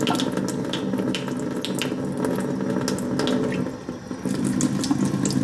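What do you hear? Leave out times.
Thin stream of water from a kitchen faucet running into the top of a clogged stainless mesh fuel filter and trickling out its bottom into a stainless steel sink, a steady splashing with many small drip-like ticks.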